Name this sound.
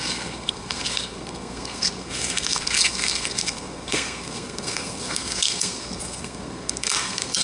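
foil wrapper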